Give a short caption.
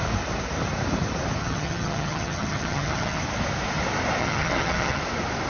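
Surf breaking and washing up a sandy beach in a steady roar that swells and eases with each wave, with wind rumbling on the microphone.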